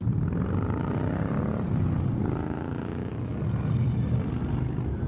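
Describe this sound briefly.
A motorcycle engine idling.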